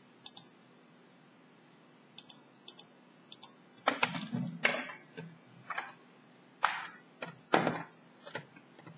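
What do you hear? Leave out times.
Plastic case of a Lenovo Y450 laptop clicking and knocking as it is handled, turned over and set down on a glass tabletop.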